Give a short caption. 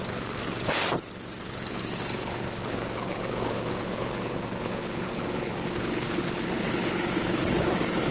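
Belaire 3G3HHL air compressor with its 13 HP Honda single-cylinder engine running steadily and driving the compressor pump.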